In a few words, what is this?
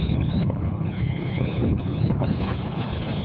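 vehicle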